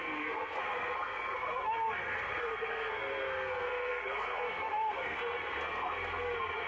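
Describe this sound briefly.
President Lincoln II+ CB radio receiving channel 19 in AM, giving a steady jumble of overlapping, unintelligible voices and interference.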